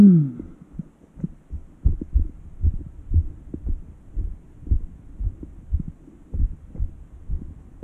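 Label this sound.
footsteps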